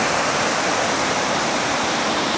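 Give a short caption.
Steady rush of flowing river water.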